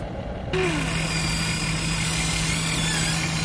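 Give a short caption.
Small electric motors of a radio-controlled excavator whining, their pitch rising and falling in short runs as the boom, arm and bucket move.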